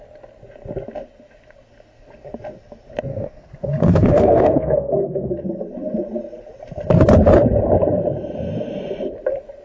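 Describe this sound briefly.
Muffled underwater sound heard through a submerged camera.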